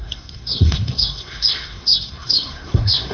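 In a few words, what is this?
bird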